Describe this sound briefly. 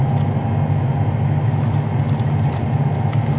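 Steady low machine hum, like a running motor, holding level throughout. Scattered light clicks and taps from hands handling food and wrappers on the counter.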